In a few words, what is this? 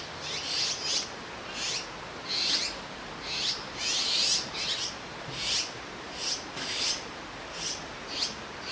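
magpie chick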